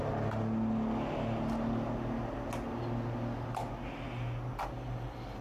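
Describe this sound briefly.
Red slime being squished and poked by hand, giving sharp, irregular popping clicks.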